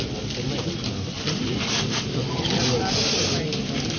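Shiny foil gift wrapping crinkling and tearing as several people unwrap packages at once, louder around three seconds in, over a low murmur of voices.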